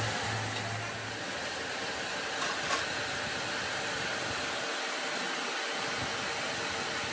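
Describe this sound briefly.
Metal lathe running with a truck drive shaft's universal-joint yoke spinning in its chuck: a steady mechanical hum.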